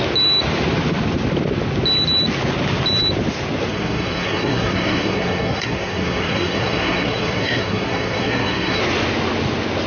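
A handheld trolling-motor remote beeping four short high beeps in the first few seconds: one, then a quick pair, then one more. Steady wind and water noise underneath, with a sharp click a little before six seconds in and a fainter one near eight seconds.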